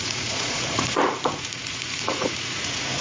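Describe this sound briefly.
An egg frying in oil in an old flat black iron griddle pan.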